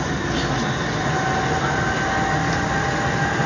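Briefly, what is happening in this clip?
Inside a moving passenger train pulling away from a station: steady rumble of wheels on the track, with faint whining tones from the drive that step up in pitch as it gains speed.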